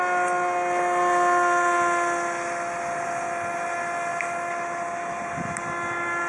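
Motor of a depron RC F-22 Raptor model whining steadily in flight, its pitch drifting slightly up and down. Two short clicks come about two-thirds of the way in.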